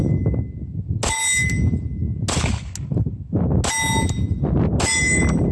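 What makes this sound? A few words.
pistol gunshot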